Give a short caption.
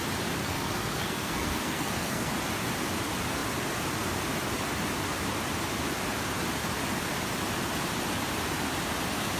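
Waterfall cascading down many tiers of rock, with white water rushing over boulders below.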